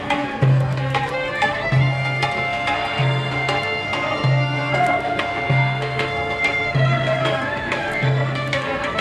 Köln, Deutschland - Straßenmusiker
Türkisch klingende Straßenmusiker. / Turkish sounding buskers.